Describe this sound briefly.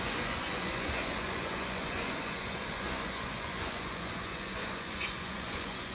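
Steam locomotive Clan Line, a Bulleid Merchant Navy class Pacific, hissing steam steadily, the hiss slowly fading.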